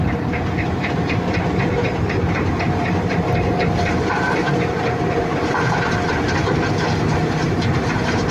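Diesel engine of a heavy earthmoving machine running at idle, a steady hum with a rapid, rhythmic ticking over it.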